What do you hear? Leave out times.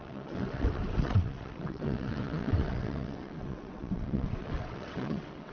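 Wind buffeting the microphone in irregular gusts, over rough lake waves washing around a small fishing boat.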